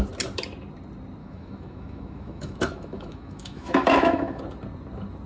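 Handling noise from wire strippers and a bare copper ground wire being worked by hand: a few faint clicks and one louder clack about three and a half seconds in.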